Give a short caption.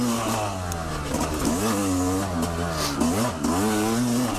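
Yamaha dirt bike engine revving up and down as it is ridden along a trail.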